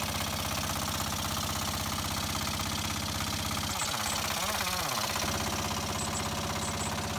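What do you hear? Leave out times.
Motorboat engine running steadily with a fast, even knock.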